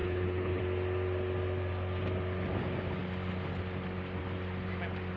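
Outboard motor of a small fishing boat running at a steady speed as the boat moves along, a loud even drone that holds one pitch throughout.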